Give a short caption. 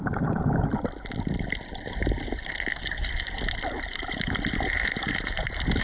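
Water sloshing and gurgling with many small irregular splashes.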